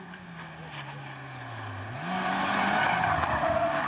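Rally car engine falling in revs as it slows into a corner, then rising sharply again about two seconds in as the power goes back on. From that point loud tyre skidding and scrabbling on a dusty surface covers the engine as the car slides through the bend.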